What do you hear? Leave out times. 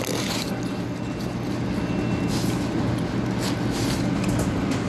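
Foil food wrapper and a plastic bag crinkling and rustling as they are handled, over a steady low hum of back-of-house kitchen machinery.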